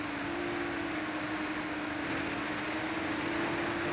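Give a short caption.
Hubsan H501SS quadcopter's brushless motors, heard from its onboard camera, running on a 3S 11.1 V battery as it lifts off and flies, a steady hum whose pitch wavers with throttle. Heavy wind noise on the surface-mounted microphone.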